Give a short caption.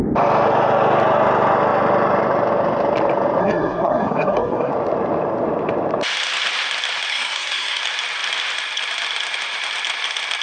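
Wind rushing over the microphone with light rattling from a Schwinn Krate muscle bike coasting fast downhill.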